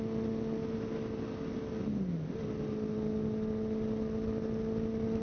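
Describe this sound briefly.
Suzuki Bandit's inline-four engine pulling steadily at highway speed, with wind rush, and a few brief dips in pitch.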